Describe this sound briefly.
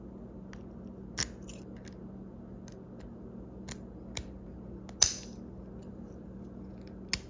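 Sharp metallic clicks and snaps of a 1920s Best padlock worked with its key, the key turning and the brass core being drawn out and set back. The clicks come singly and scattered.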